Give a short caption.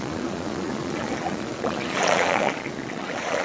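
Sound-art composition played on ceramics, over a steady low rushing background.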